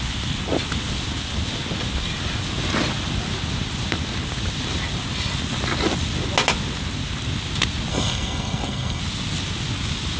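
Meat and onions sizzling on a steel grill grate over an open wood fire, a steady hiss. A few sharp cracks break through it, the loudest a double crack about six and a half seconds in.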